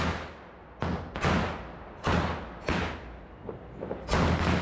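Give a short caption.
Firecrackers going off: about ten sharp bangs at irregular intervals, each trailing off quickly.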